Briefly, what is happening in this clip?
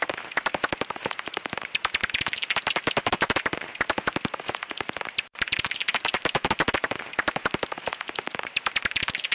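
Japanese house bat (Pipistrellus abramus) echolocation calls made audible as a dense, rapid crackle of clicks that swells and fades in waves.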